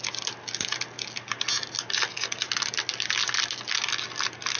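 Bubble wrap being unwrapped and handled: a quick, irregular run of crinkling crackles and clicks.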